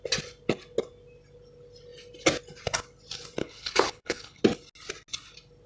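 Thin warqa pastry sheets crinkling and rustling in short, irregular crackles as hands tuck their edges under around a round metal baking pan.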